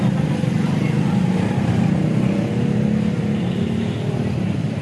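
A small engine running steadily with an even, low rumble.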